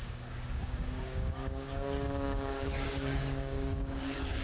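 Single-engine aerobatic propeller plane droning overhead at a steady pitch, with heavy wind buffeting on the microphone.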